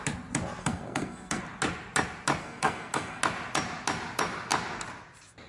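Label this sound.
hammer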